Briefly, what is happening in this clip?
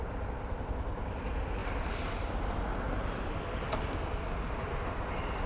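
Yamaha XTZ Lander 250's single-cylinder engine running as the motorcycle is ridden, with steady wind and road noise, heard through a microphone inside the rider's helmet.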